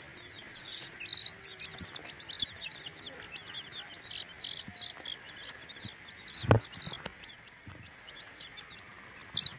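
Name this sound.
chick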